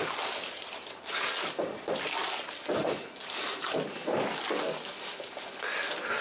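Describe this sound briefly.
Bare hands kneading and squeezing a wet seitan dough of wheat gluten, water and oil in a stainless-steel bowl: an irregular run of squishing, with now and then a short sharp click.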